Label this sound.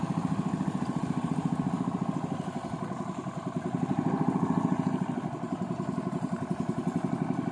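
boat engine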